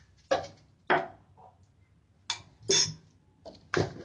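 A few short, scattered clicks and taps of kitchen utensils and containers being handled, about six in four seconds with quiet gaps between.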